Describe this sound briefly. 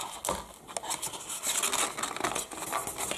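Paper leaflets and a cardboard insert being handled and pulled from a small cardboard box.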